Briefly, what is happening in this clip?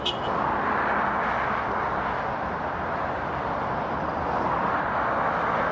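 Steady motorway traffic noise.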